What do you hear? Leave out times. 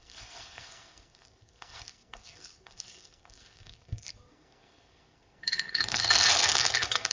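Silicone spatula scraping and folding crumbly biscotti dough against a glass mixing bowl in short strokes.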